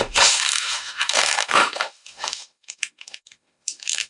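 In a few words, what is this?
packaging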